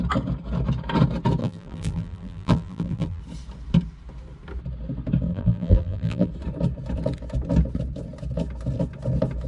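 Scattered clicks, knocks and small rattles as a plastic Rule bilge-pump float switch is set in place and its mounting screws are turned with a hand screwdriver, over a steady low hum.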